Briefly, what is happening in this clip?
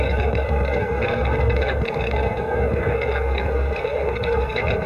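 Steady riding noise of a bicycle on smooth asphalt, heard through a camera clamped directly to the handlebar: gusty wind rumble on the microphone over the hum of slick road tyres and frame vibration.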